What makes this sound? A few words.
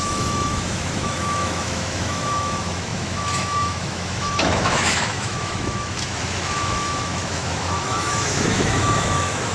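backup alarm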